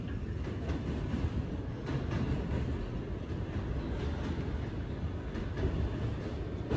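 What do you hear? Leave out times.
Ride noise of a Kawasaki R211A subway car running between stations, heard on board.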